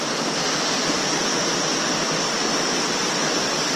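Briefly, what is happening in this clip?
Fast mountain river running over boulders in white-water rapids: a steady, even rush of water.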